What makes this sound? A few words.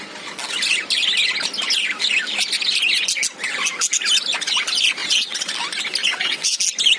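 budgie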